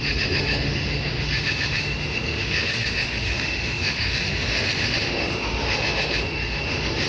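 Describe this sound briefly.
Night insect chorus.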